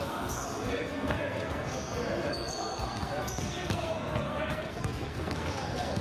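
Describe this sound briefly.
Several basketballs bouncing on a wooden sports-hall floor during dribbling drills, many sharp bounces overlapping, with indistinct voices throughout.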